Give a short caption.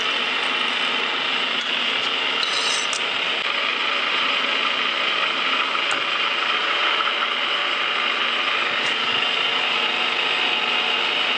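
Metal lathe running slowly on a threading pass: a steady mechanical whir and gear-train hum while a single-point tool cuts a left-hand modified square thread in a long shaft supported by a follow rest.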